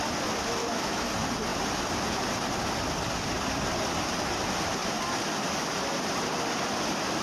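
Steady, even hiss of outdoor background noise with no distinct events.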